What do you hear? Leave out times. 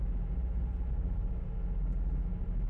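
Steady, loud low rumble of a high-speed passenger ferry's engines heard inside the cabin, with a few faint steady humming tones over it.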